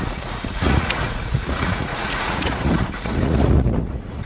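Wind buffeting the microphone of a handheld camera carried by a skier going downhill: a loud, gusting rumble that swells and eases.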